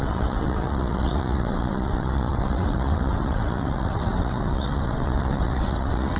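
Steady outdoor background noise, a low rumble like distant traffic, with faint high chirps scattered through it.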